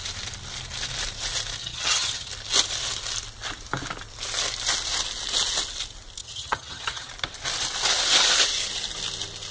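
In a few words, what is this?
plastic bag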